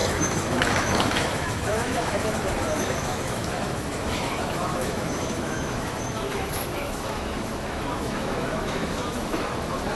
Main Station, Aarau, Schweiz - Sounds of Tickets
Commuters check their tickets while hurrying to the local trains